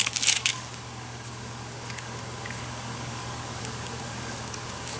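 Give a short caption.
Small handling sounds: scattered light clicks, scrapes and crinkles of plastic film as a metal piping tip presses rounds out of a thin chocolate sheet on its plastic backing.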